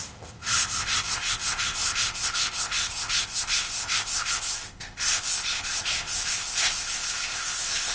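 Aluminum brake caliper bracket rubbed by hand on 3M Pro sandpaper over a flat surface, in quick, even back-and-forth strokes that pause briefly twice. The part is being sanded flat to take out the chatter marks left by machining.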